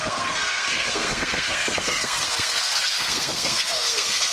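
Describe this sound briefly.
Model aircraft engine droning steadily at a fairly constant pitch.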